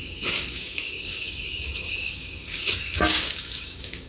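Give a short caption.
Scattered crackles and rustles of dry leaves, twigs and brush as a person moves about at the foot of a tree and starts climbing its trunk.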